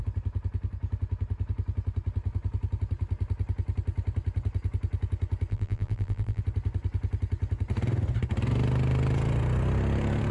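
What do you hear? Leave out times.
ATV engine running while riding, its note rising and falling with the throttle.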